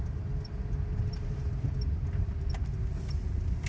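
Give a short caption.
Car driving on a slushy, snowy road, heard from inside the cabin: a steady low rumble of engine and tyres.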